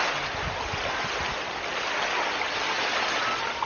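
Small waves washing on a sandy lakeshore beach, a soft, steady rush of water that swells at the start and then eases.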